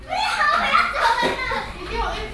Guangming Rd., Fangyuan Township - in the Small village
in the Small village, Children are practicing the violin, Traffic Sound, Zoom H4n+ Soundman OKM II, Best with Headphone( SoundMap20140104- 2b )
Fangyuan Township, Changhua County, Taiwan, 4 January 2014